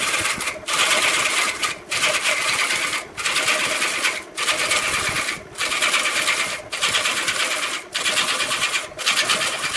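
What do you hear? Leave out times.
Homemade wood lathe spinning a large wooden blank while a hand-held turning tool cuts it, giving a rough, rapid scraping chatter.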